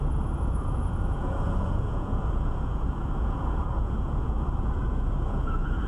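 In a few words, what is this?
vehicle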